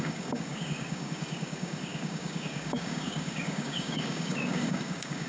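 Steady rattling whir of a baitcasting reel being cranked in during a retrieve, with a few sharp clicks and faint bird chirps in the middle.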